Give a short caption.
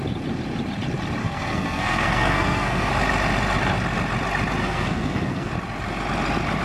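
John Deere six-cylinder diesel engine of a 1974 John Deere 4630 tractor, running steadily.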